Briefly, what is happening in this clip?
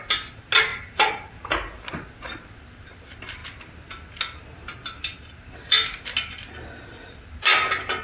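Scattered metallic clicks, clinks and knocks of a cam bearing installer bar and hand tools being handled and repositioned in an LS engine block.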